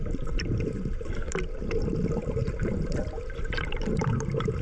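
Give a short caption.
Swimmer's strokes heard underwater.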